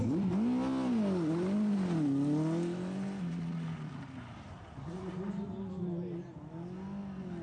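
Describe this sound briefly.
A lightweight open-wheeled Seven-style sports car's engine revving hard up and down, over and over, as it is driven through a tight cone slalom. Its pitch climbs and falls with each burst of throttle and lift between the gates.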